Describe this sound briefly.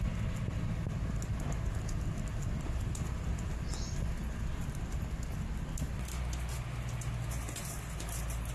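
Hands rubbing turmeric into raw pabda fish in a stainless steel bowl.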